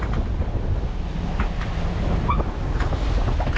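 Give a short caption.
Wind buffeting the microphone over the rush and splash of water along a sailboat's hull as it moves under sail.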